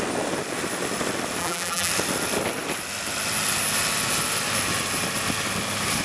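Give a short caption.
New Holland tractor's diesel engine running steadily as it pulls a Samson slurry tanker with a soil injector past at close range.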